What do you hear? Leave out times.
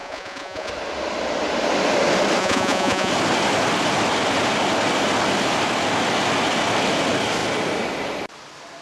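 E7 series Shinkansen passing at speed over rain-soaked track.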